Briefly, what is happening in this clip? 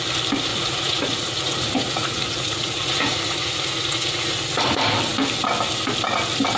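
Chopped onion tipped into a hot nonstick kadai and stirred with a wooden spatula, which scrapes against the pan in repeated strokes over a steady sizzle from the frying cumin, green chillies and curry leaves.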